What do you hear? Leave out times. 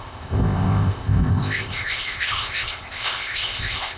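Metal spatula scraping and stirring scrambled egg around a large metal wok, in many quick uneven strokes.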